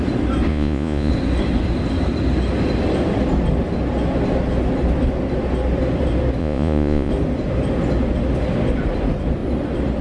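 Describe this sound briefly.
Running noise heard inside a JR Shikoku KiHa 40 diesel railcar.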